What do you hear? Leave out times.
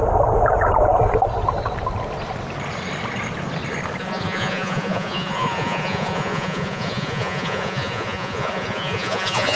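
Water splashing as the flashlight and the camera go under.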